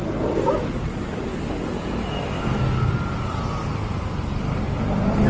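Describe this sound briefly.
Motorcycle engine running steadily while riding.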